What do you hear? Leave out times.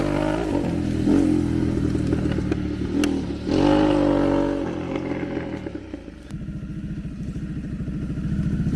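Harley-Davidson Pan America's 1250 V-twin through a Toce slip-on exhaust, with the muffler baffle box removed, running loud as the bike rides past, revving up and down.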